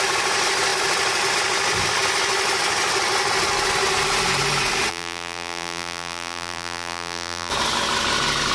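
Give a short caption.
Volkswagen Tiguan's 2.0-litre petrol four-cylinder engine idling steadily, heard close up beneath the engine near the accessory belt and pulleys.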